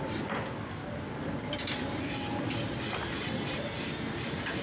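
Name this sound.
spray can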